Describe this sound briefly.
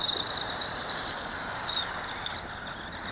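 Electric drive motor of a small 1/18-scale RC desert buggy whining at speed, its pitch climbing and falling in about four runs as the throttle is worked, with short let-offs between them. A steady rushing noise runs beneath the whine.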